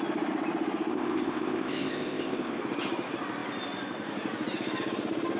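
An engine running steadily with a fast, even pulse, easing off slightly about midway and growing louder near the end. Short falling whistled bird calls sound several times above it.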